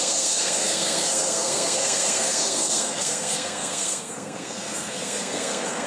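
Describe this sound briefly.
Large radio-controlled model English Electric Lightning taxiing after landing, its twin jet engines giving a loud, steady high whine and exhaust rush.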